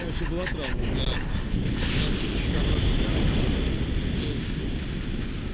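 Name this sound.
wind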